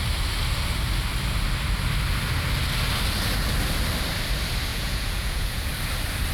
Laomei, Shimen Dist., New Taipei City - The sound of the waves